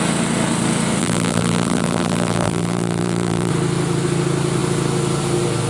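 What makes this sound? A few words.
truck engine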